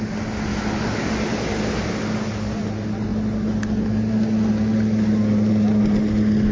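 A motorboat engine running with a steady low hum that slowly grows louder, over an even hiss.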